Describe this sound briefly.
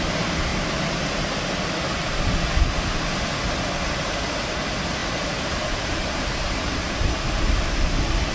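Rollover car wash gantry at work: a steady rush of water spray and spinning brushes over a car, with a faint steady machine hum.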